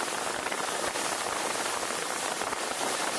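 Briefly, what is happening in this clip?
High-speed rigid inflatable boat running at speed: a loud, steady rush of wind and churning spray.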